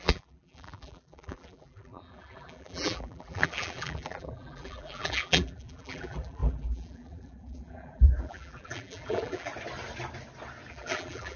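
Water splashing during household cleaning, with scattered knocks and clatters.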